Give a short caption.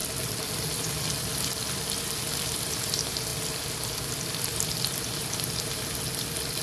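Diced potatoes and carrots sizzling in hot canola oil in a small frying pan: a steady hiss with a few sharp clicks.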